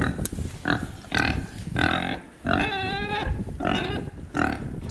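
Pigs grunting: a series of short grunts about once a second, with a longer, wavering call about three seconds in.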